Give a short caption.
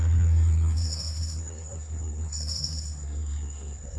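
Insects chirping in a chorus.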